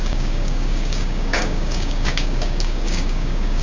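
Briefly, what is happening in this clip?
Leaves and twigs of a bushy bonsai rustling and crackling in a few short bursts as hands work through its branches, over a steady low background hum.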